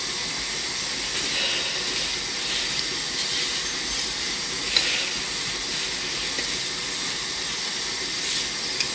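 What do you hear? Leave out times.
Hands rubbing freshly steamed couscous grains together in a bowl to break up the lumps: a soft, steady sandy rustle with a few light ticks.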